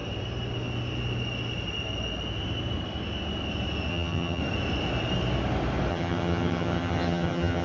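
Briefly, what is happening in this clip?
Steady loud machinery noise of a jaggery plant: the sugarcane crusher's electric motor and gearbox running, and cane juice boiling in open pans.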